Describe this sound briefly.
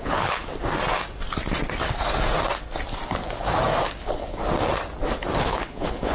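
Fluffy frozen ice being bitten and chewed, with bite after bite of crisp crunching.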